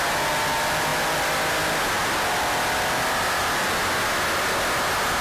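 In-cabin sound of a 1984 Porsche 911's air-cooled flat-six engine under power, heard through an overloaded camera microphone as a steady, distorted hiss with faint engine tones under it.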